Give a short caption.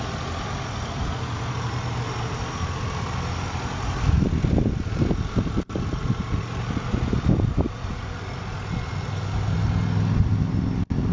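Ford 4.6-liter modular V8 idling steadily under an open hood, with a thin steady high whine over the engine note.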